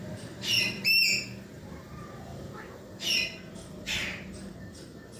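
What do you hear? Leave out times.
Alexandrine parakeets giving several short calls.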